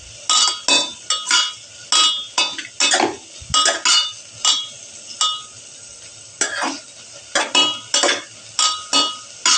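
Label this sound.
stirring pan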